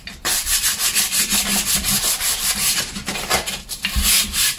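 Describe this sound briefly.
120-grit sandpaper rubbed by hand up and down a wooden axe handle.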